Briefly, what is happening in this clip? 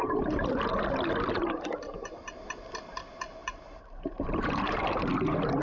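Scuba diver breathing through a regulator underwater.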